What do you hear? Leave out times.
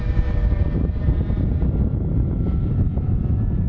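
Propeller engine of a small red aerobatic plane droning overhead.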